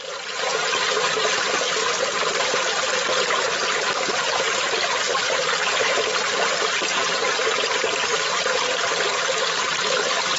Walking Holme Water Trough and drain
A water trough on Kilnbent Road, nearBrownlowhill reservoir
18 April 2011, 13:00